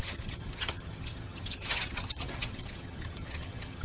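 Foil trading-card pack wrapper crinkling and rustling as it is handled and torn open, in a few short rustles, the loudest about a second and about two seconds in, over a low steady hum.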